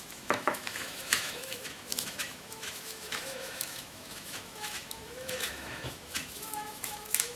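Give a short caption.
Handling noise: irregular small clicks and rustles of insulated wires and a small LED driver being worked through a fixture housing by hand.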